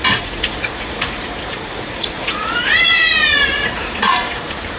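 A single high, drawn-out cry lasting about a second, rising then falling in pitch, amid scattered small clicks; a sharp knock, the loudest sound, comes soon after.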